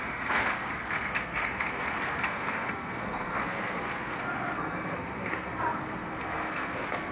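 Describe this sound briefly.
Supermarket ambience: indistinct voices of other shoppers over a steady background noise, with scattered clicks and rattles.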